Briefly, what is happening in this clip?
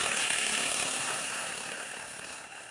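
Two road vehicles drive past close by one after the other, each one's engine and tyre noise swelling to a peak and fading away.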